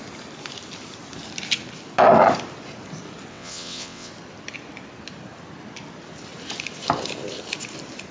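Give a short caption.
Screwdriver and small steel parts of an 1895 Singer 15-11's bobbin winder clinking and scraping as the mechanism is unscrewed and handled. Scattered metallic clicks.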